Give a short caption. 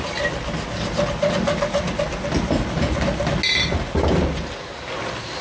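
Wooden spoon stirring and scraping sliced onions in an enamelled cast-iron pot while they sizzle, a splash of water lifting the browned bits off the bottom of the dry-roasted onions. Irregular scrapes and taps of the spoon against the pot.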